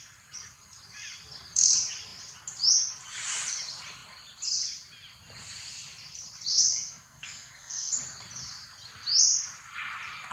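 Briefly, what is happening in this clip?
Small birds chirping.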